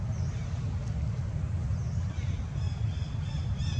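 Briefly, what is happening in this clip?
Birds chirping.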